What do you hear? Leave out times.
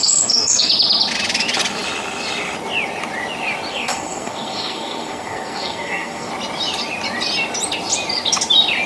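European robin singing.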